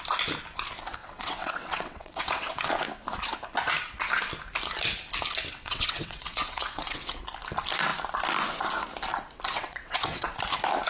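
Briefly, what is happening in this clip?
Rottweiler chewing and tearing at raw meat, a fast, irregular run of bites and crunches.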